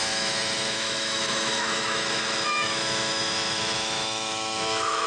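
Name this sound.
tattoo machine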